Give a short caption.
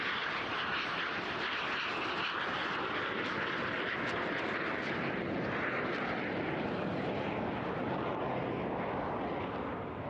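Aermacchi MB-339 jet trainer's single turbojet engine as the solo aircraft makes a low, slow pass.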